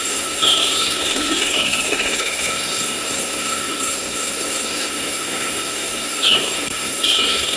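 Bushveld ambience of insects: one steady high note, and a fast pulsing one that stops about halfway. Over it a bird sings the same phrase twice, a sharp downward-swept note followed by a trill that steps down in pitch.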